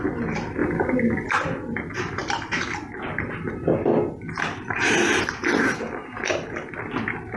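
Close-up wet chewing and biting of whole octopus in the mouth: irregular sharp clicks and smacks, the strongest about one and a half seconds in, with a few longer noisy bursts of sucking and mouth noise around the middle.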